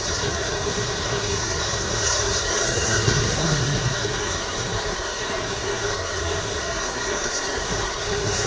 Tallinn, Baltijaam chemical toilet - Tallinn, Baltijaam chemical toilet (recorded w/ kessu karu)
hidden sounds, chemical pay toilet outside Tallinns main train station